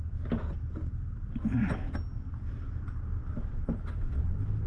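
A few short, light clicks and knocks of motorcycle parts and tools being handled during a rear brake bracket fitting, the last one the loudest, over a steady low rumble.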